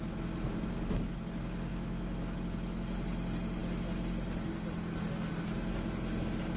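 Diesel engine of an Ikarus 405 city bus running steadily, heard from inside the passenger cabin, with one brief knock about a second in.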